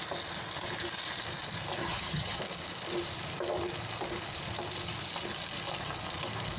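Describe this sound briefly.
Onions and ginger-garlic paste frying in butter in a non-stick pan, sizzling steadily as tomato puree is poured in and stirred with a wooden spatula. Scattered light knocks of the spatula against the pan come through the sizzle.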